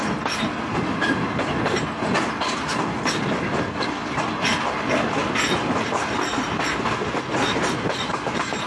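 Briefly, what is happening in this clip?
Passenger train running steadily at speed, heard from an open coach door: a continuous rumble of wheels on track with frequent clicks as the wheels pass over rail joints.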